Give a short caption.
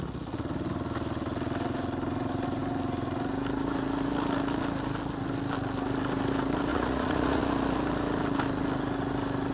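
Single-cylinder four-stroke ATV engine running on a dirt trail, its pitch rising and falling with the throttle, with a few knocks from the machine jolting over rough ground.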